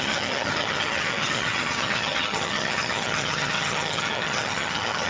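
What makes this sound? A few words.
motorcycle engine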